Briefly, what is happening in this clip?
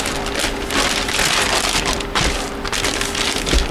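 Clear plastic bag crinkling and rustling as it is handled and opened, in irregular bursts.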